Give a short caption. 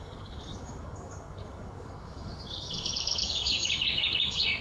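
Birds calling.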